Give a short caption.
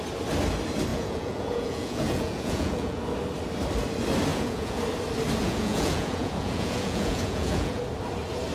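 Autorack freight cars rolling past close by. Steel wheels run steadily on the rail, with repeated clickety-clack as the wheel sets cross rail joints.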